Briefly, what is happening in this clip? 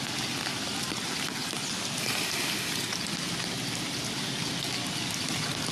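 Rain falling through forest leaves: an irregular patter of drops over a steady hiss.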